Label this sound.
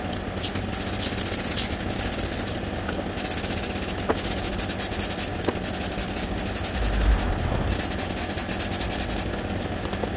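spray paint can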